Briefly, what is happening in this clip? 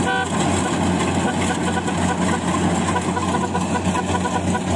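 Kubota rice combine harvester running steadily as it harvests, its engine making a constant low hum.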